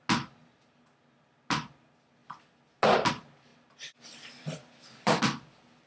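A series of sharp thumps and whacks from someone moving about with a Nerf foam sword. There are single hits about half a second and one and a half seconds in, a loud quick pair about two and a half seconds in, another pair a little later and a quick cluster near the end.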